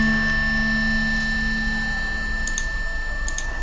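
A steady low hum with a fainter high whine above it, and a few soft clicks in the second half.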